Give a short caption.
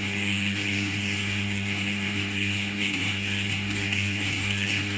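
Three-phase Hotpoint washing machine induction motor switched on from single-phase mains through a 4 microfarad capacitor.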